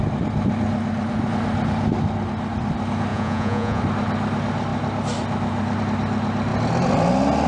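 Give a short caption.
Detroit Diesel eight-cylinder turbo diesel engine of a 1980 Oshkosh T-6 fire truck idling steadily.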